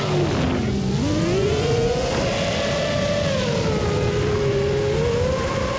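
FPV quadcopter's motors and propellers whining, the pitch dropping steeply about half a second in as the throttle comes off, then climbing back and wavering with the throttle, over a rough rush of prop and air noise.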